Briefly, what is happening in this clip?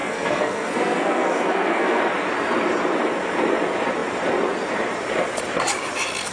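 Heavy automatic gunfire that merges into a continuous rattling clatter.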